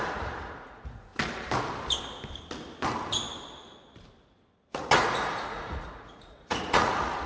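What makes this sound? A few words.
squash ball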